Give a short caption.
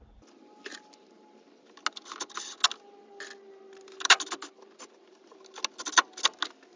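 Irregular clattering and rattling of wooden frame pieces and metal hardware being handled and fitted, in short bursts with pauses between.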